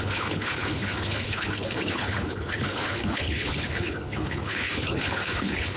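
Kitchen tap running onto fish pieces in a tray in the sink, with splashing and dripping as hands rub and turn the fish to rinse them. The water runs steadily with small irregular splashes and grows louder near the end.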